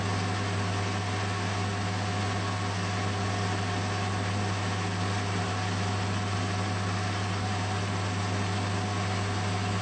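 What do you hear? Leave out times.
Metal lathe running steadily as it turns an aluminium part, a low hum with even overtones.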